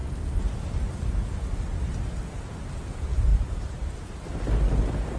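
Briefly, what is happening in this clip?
Heavy rain falling steadily, with long low rolls of thunder swelling and fading several times.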